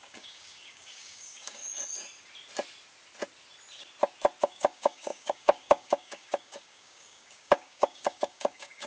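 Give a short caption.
A hammered-steel cleaver knife chopping garlic and red chili on a wooden cutting board.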